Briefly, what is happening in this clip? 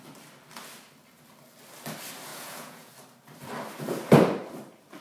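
Large cardboard shipping box scraping and rustling as it is slid up off a long inner box.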